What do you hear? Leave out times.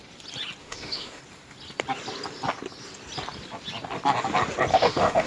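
A flock of domestic geese honking and gabbling.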